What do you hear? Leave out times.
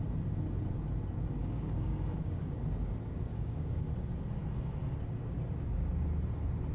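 Steady low rumble of background room noise.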